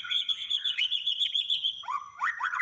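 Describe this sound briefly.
White-rumped shama singing: a few sharp clicks.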